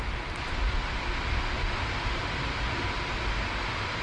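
Steady hiss of background noise with no distinct events.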